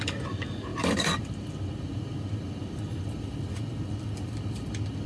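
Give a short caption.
Small hard objects being handled and set down on a table: a faint click.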